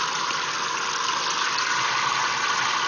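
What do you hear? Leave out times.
Kitchen faucet stream running steadily, splashing onto an African grey parrot and into a stainless steel sink as an even hiss.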